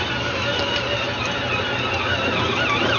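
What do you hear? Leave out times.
Battery-powered John Deere ride-on toy tractor driving over dirt.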